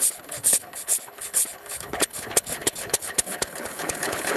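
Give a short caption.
Antique hopper-cooled single-cylinder stationary engine with twin flywheels running with a fast, even beat, running well.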